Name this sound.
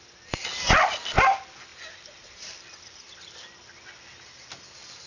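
dog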